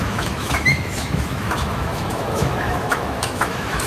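Table tennis rally in an arena: sparse, irregular clicks of the ball off bats and table, with a brief squeak about a second in, over a low hall hum.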